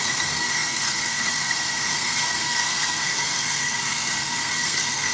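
AMMCO brake lathe turning a large brake rotor through a rough cut: a steady hissing cut with a thin, steady high whine. The cut stays even with no chatter: the rotor is hard to cut and wants to chatter, but the stable, damped tooling soaks up the vibration.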